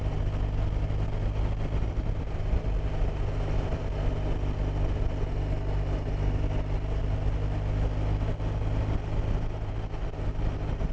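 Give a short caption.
BMW R1200RT's flat-twin boxer engine running under way at a steady speed.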